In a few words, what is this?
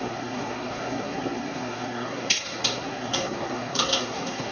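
pot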